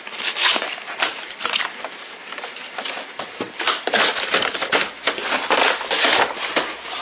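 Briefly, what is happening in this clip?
A cardboard presentation box being opened and handled, and its clear plastic insert pulled out.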